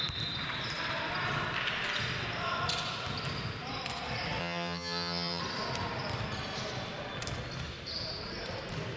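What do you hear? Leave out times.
Basketball game on a hardwood court: a ball bouncing, with short knocks and indistinct players' voices calling out, echoing in a large hall.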